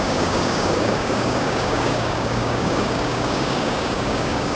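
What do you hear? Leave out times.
Axopar 37 motorboat running at speed through rough inlet water: a steady low engine hum under the rush of water and spray, with wind noise on the microphone.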